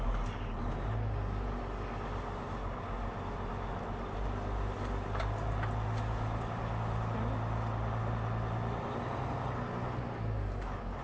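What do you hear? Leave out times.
Semi truck's diesel engine running as the truck drives slowly, heard from inside the cab.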